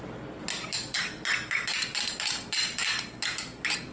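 Large metal spoon clinking and scraping against a stainless steel mixing bowl while stirring mashed potatoes: a quick, irregular run of clinks starting about a second in and stopping shortly before the end.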